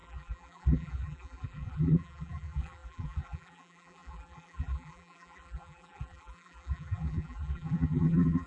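Cloth being handled and pulled open close to the microphone: irregular low rustles and bumps, loudest about half a second in and again from about six and a half seconds in, over a faint steady hum.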